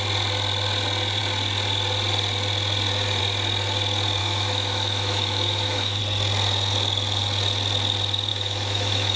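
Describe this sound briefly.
Mini metal lathe running steadily, turning a wooden casting pattern against a high-speed steel cutting tool.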